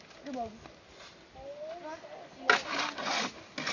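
A shovel scraping through cement mortar in a metal wheelbarrow: one rough scrape lasting under a second, about two-thirds of the way in, and another just starting at the end. Brief voices come before it.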